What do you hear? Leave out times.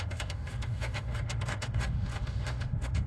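Scattered metallic clicks and knocks of bolts and a steel running-board bracket being handled and fitted under a vehicle, over a steady low rumble.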